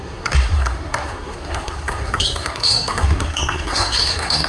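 Table tennis ball clicking sharply off paddles and the table during play. There are several irregular clicks, the loudest about half a second in, and short high squeaks in the second half.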